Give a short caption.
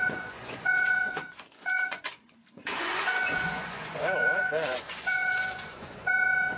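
Ford E-450's dashboard warning chime beeping over and over with the key left in the ignition, a sign that the key is stuck and will not come out.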